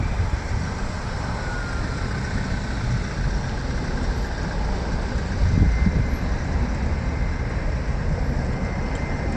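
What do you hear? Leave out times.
Distant rumble of a Qantas Boeing 747-400's four Rolls-Royce RB211 turbofans as the jet climbs away after takeoff, a steady roar with low gusts of wind buffeting the microphone.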